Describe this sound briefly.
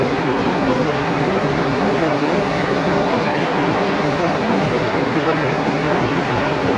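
Steady rushing roar of a swollen river in flood.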